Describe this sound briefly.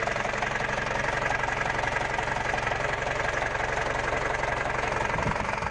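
Kubota tractor's diesel engine running steadily, recorded close to the engine compartment.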